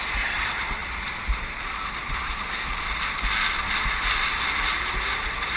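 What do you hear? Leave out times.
Wind rushing over the microphone of a camera on a moving bicycle.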